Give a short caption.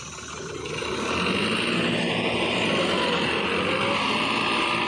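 Diesel engines of a John Deere tractor towing a stuck New Holland 3600-2 and its loaded trolley, running steadily.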